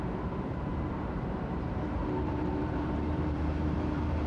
Rijeka, Croatia, Brajdica - KT Brajdica
Primorsko-Goranska županija, Hrvatska